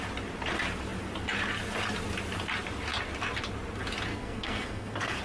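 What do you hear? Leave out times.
Crabs in thick sauce being stirred and turned in a metal wok: irregular scrapes and clicks of shell and utensil against the pan, over a steady low hum.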